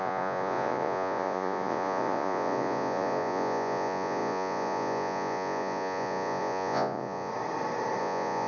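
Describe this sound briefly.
TOS SN63B metal lathe taking a heavy roughing cut on a metal wheel hub: the spinning chuck and the indexable insert scraping off metal make a steady hiss with several steady whining tones.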